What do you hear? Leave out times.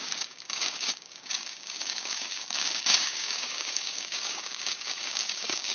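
Clear plastic flower sleeves on bunches of hydrangeas crinkling as gloved hands push and arrange the sleeved stems in a cardboard box, an irregular rustle with sharper loud crackles here and there.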